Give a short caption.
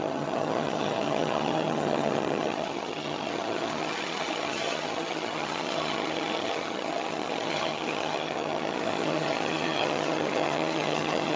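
Freight train of autorack cars rolling past close by: a steady, loud run of steel wheels on rail, with a thin high wheel squeal and a few sharp clanks.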